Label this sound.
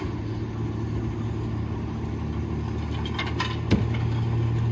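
garbage truck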